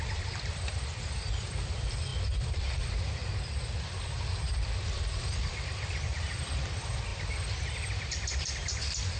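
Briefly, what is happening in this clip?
Wind rumbling on the camera microphone.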